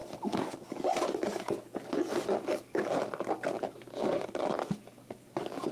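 Irregular scraping, crinkling and clicking as a sealed cardboard card box and its wrapping are picked and cut at by hand, a stubborn box that will not open.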